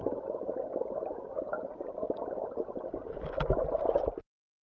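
Turbulent, bubbling water churning around a submerged GoPro Hero 3 Black, heard muffled through its waterproof housing with many small pops; it cuts off suddenly about four and a half seconds in.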